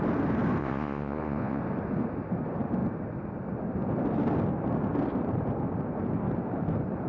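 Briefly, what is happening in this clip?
Heavy wind buffeting on the microphone, mixed with the rolling rumble of an electric scooter riding over a paved path and occasional knocks from bumps.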